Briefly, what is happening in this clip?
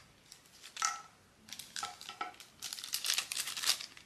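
Crinkly blind-box packaging being torn open and handled.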